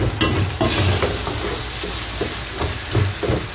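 Minced meat and spices sizzling in a hot pot while a wooden spoon stirs, scraping and knocking against the pot at an uneven pace.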